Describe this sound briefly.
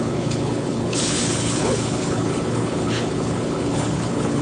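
Vegetable slices sizzling faintly on a hot grill pan over a steady electrical hum.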